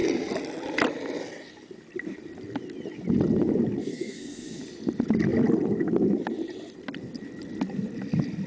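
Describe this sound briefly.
A scuba diver breathing through a regulator, heard underwater: slow cycles of a hissing inhale and a long bubbling exhale.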